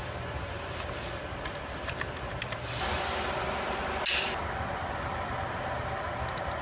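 One loud, sharp click with a short ringing tail about three and a half seconds in: the power switch of an UP Plus 3D printer being switched on. Over a faint steady hum, with a few light clicks near the end.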